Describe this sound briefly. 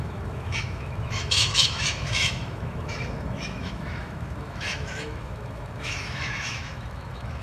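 Feral parrots squawking in scattered short calls and clusters, over a steady low rumble.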